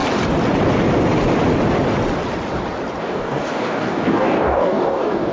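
Sea water churning and splashing as humpback whales lunge-feed through the surface: a steady rushing wash that swells again a little over four seconds in.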